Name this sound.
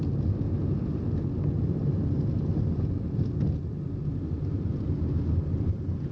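vehicle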